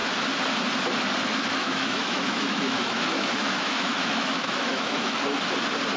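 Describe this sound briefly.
Loud, steady rushing of water from a mill water wheel and the river flowing past it.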